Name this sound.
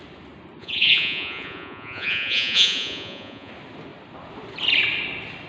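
budgie chick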